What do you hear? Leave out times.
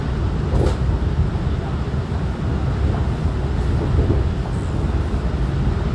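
An EMU900 electric commuter train in motion.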